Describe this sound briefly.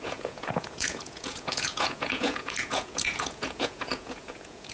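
Close-miked chewing of bread: a dense, irregular run of small crisp crunches and wet mouth clicks as a mouthful of crusty filled bread is chewed.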